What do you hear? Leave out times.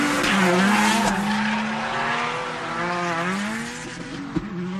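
Car engine revving up and down with tyres squealing, as in a drift.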